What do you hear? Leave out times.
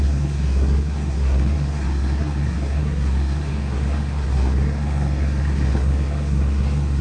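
Heavy diesel construction machinery running steadily at a deep, even pitch, with a few light knocks and clanks over it.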